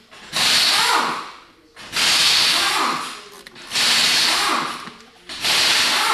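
Power driver run in short repeated bursts, about one every second and a half, each starting sharply and winding down in pitch, backing out the screws that hold a plastic inner fender liner in the wheel well.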